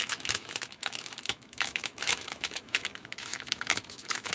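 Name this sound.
plastic packaging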